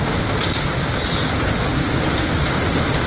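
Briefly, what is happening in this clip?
Heavy rain falling steadily into standing floodwater on pavement, with short high chirps repeating throughout.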